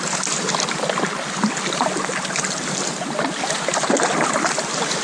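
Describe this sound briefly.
Paddle strokes dipping and splashing in the water as a small inflatable boat is paddled.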